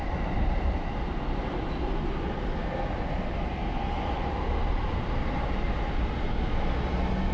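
JR East E231-series (800 subseries) electric train heard from inside a motor car: a steady low rumble as it pulls away. Near the end the Mitsubishi IGBT VVVF inverter and traction motors start a rising whine as it accelerates.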